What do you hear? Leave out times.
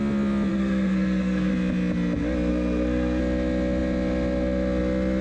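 Sport motorcycle engine at track speed, heard from onboard.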